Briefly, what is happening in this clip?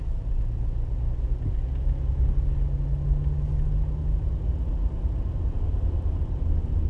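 Car driving at low speed, heard from inside the cabin: a steady low rumble of engine and road noise. The engine note rises and falls as the car speeds up and slows.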